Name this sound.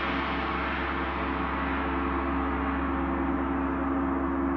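gong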